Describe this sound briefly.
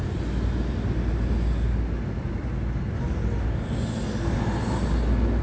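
High Speed Train pulling out: its Mk3 coaches roll past on the rails over a steady diesel drone.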